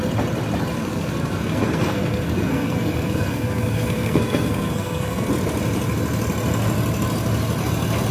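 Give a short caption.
Running noise of a passenger train heard from aboard a moving coach: a steady rumble of wheels on the rails with a low hum and a few faint clicks.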